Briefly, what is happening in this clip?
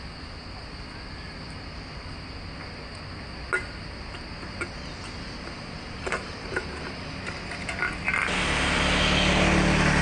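Outdoor ambience with a steady high insect drone.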